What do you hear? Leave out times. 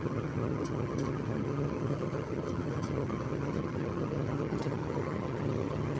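Preet 987 combine harvester running while harvesting: a steady mechanical din of engine and working machinery, with scattered light ticks.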